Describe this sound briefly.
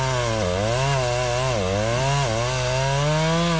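Chainsaw cutting into the trunk of a big tree, its engine speed rising and falling over and over as it bogs down under load in the cut and picks up again.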